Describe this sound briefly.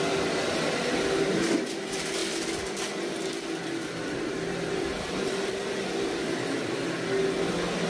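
Upright vacuum cleaner running steadily as it is pushed over dirty carpet, a constant motor hum with crackling as it picks up grit and debris.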